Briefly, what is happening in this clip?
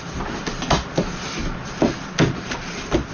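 Hands and forearms slapping, knocking and shoving against a Mook Jong wooden dummy's tape-wrapped arms and body: a continuous, irregular run of quick knocks and thuds.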